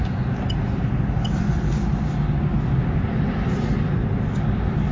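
Steady low rumble of a car's cabin with the vehicle running, with two faint short high beeps in the first two seconds.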